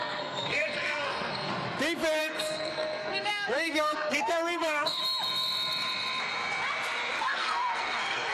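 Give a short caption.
Indoor basketball game sounds: a basketball bouncing on the hardwood court, sneakers squeaking in short high-pitched squeals, and players' and spectators' voices, all echoing in a large gym.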